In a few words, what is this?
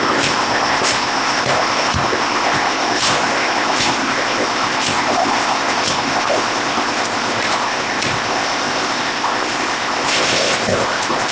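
stream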